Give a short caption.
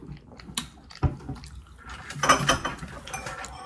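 Tableware clinking: a metal utensil tapping and scraping on a plate in a string of small clicks and knocks.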